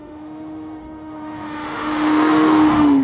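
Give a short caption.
Audi SQ5 V6 driving by at speed: the engine note holds steady while it and the tyre roar grow steadily louder as the car approaches. The engine note drops in pitch as it passes, just before the sound cuts off abruptly.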